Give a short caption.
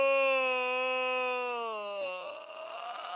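A person yawning aloud.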